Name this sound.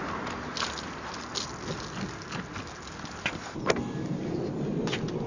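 car washing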